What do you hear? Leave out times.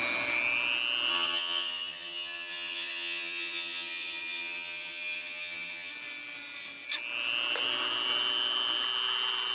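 Variable-speed rotary tool with a diamond cutoff disc grinding through a spinning Pyrex (borosilicate) glass cylinder: a high whine over a gritty grinding hiss.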